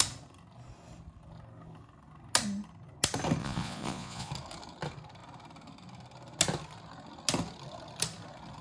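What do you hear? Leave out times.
Two Beyblade Burst spinning tops, Union Achilles and Cosmic Apocalypse, battling in a plastic stadium: sharp clacks as they collide at irregular intervals.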